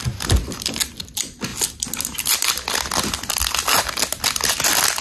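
Foil Pokémon booster pack wrapper crinkling and tearing in the hands, a busy, irregular crackle that goes on throughout.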